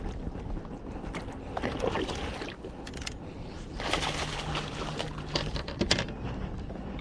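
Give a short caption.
Water splashing in bursts as a hooked largemouth bass is played to the side of the boat and scooped into a landing net with a clump of weed.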